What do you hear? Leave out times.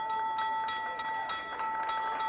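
Wall-mounted school bell rung continuously by pulling its rope.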